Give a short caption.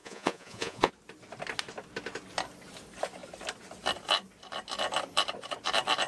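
Paper rustling and crinkling as a knife cuts a small hole through a sheet laid over an engine block.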